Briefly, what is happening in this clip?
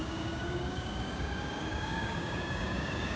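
Keikyu electric commuter trains pulling out together: a motor whine of several tones climbing steadily in pitch as they accelerate.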